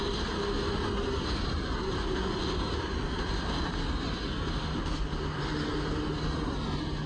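Honda CB400 Super Four's inline-four engine running steadily while riding at road speed, under heavy wind rush on the microphone. A slowly falling tone comes through in the second half.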